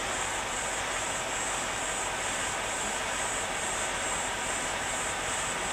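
Steady rushing outdoor noise with an insect's high, thin chirping pulsing evenly about three times a second.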